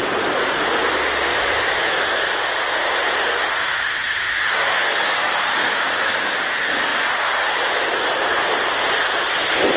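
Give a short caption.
Pressure washer spraying a high-pressure water jet onto porcelain patio slabs.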